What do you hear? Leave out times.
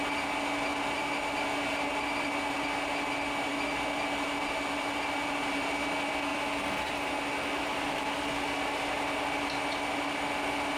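AC TIG welding arc on aluminum buzzing steadily.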